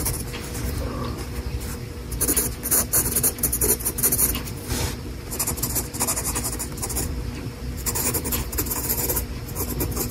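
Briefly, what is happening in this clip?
Faber-Castell Pitt Graphite Matt HB pencil scratching faintly across gray sketchbook paper, in runs of quick shading strokes with brief pauses between them.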